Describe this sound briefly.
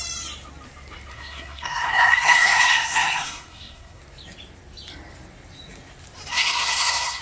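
Farm animal calls.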